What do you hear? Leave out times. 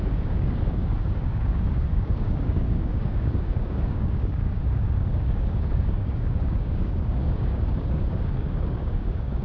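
Wind buffeting the microphone of a roof-mounted action camera on a moving car, a steady low rumble mixed with road noise.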